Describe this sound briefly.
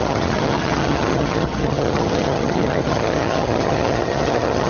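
Steady rushing noise of a sledge sliding fast over packed snow, with wind buffeting the microphone.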